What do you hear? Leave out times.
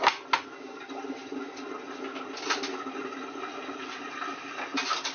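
A steady rushing sound like running water, with several sharp knocks and clatters of kitchenware, one of them as a plastic tub is set down on the worktop.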